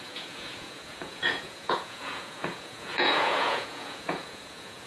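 Light clicks and knocks of kitchen utensils handled at a counter, a spatula against a bowl of pancake batter. One sharper knock comes a little after three seconds in, followed by a brief scrape.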